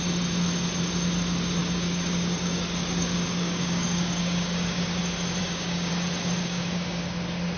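CNC turning-center spindle at 764 rpm, drilling titanium 6Al-4V with a 0.875-inch Kennametal inserted drill under flood coolant spray. A steady machine drone with a constant low hum and a thin high tone that stops shortly before the end.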